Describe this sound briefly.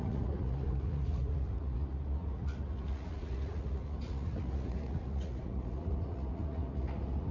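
Route bus's diesel engine and road noise heard from inside the cabin.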